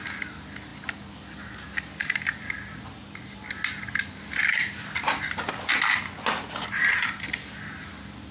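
Plastic toy passenger coach handled and turned over in the hands: a run of small clicks and rattles from its plastic body and wheels, loudest about halfway through.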